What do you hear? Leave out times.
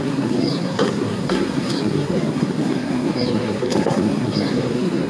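A steady low machine hum.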